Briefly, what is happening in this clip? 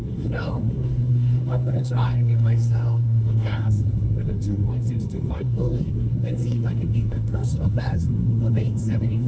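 Coyote 5.0 V8 of a 1979 Ford Fairmont heard from inside the cabin while driving.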